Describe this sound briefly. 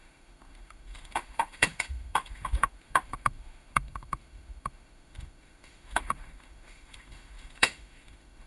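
Paintball markers firing in scattered single shots and short strings: irregular sharp pops, some close and loud, over a low rustle of wind and gear.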